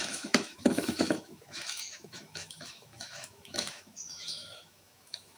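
Close-up chewing of fried cireng (tapioca fritters): irregular clicks and smacks of the mouth, busiest in the first second and a half, then sparser, fading out near the end.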